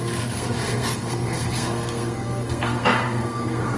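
Metal spatula and fork scraping and turning rice on a hot teppanyaki griddle, with sizzling, then a single metal clang about three seconds in.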